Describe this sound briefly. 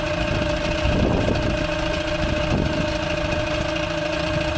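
Small outboard motor running at slow trolling speed, a steady hum that holds one pitch throughout.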